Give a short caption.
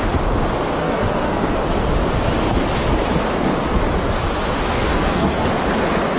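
Loud, steady rush of river whitewater, with gusts of wind buffeting the microphone.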